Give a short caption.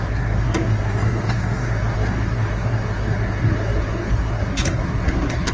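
Steady engine drone of farm machinery heard from inside a grain truck's cab as a Case IH combine works alongside to unload corn into the truck.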